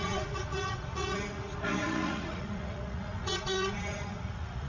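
Truck horns sounding in several short blasts over the low rumble of truck engines passing slowly.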